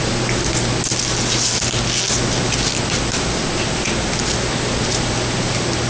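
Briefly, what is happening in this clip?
A Birman cat pawing and batting at a ribbon on a tabletop.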